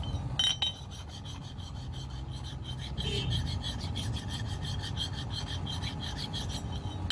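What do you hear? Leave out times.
Hand file rasping across the edge of a steel axe head in quick back-and-forth strokes, sharpening it.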